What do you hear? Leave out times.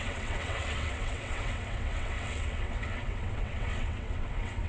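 Food frying in a metal pan on a gas stove.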